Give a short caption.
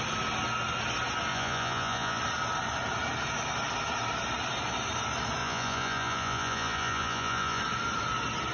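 Vertical panel saw running with a steady whirring noise, its dust-collection hose attached.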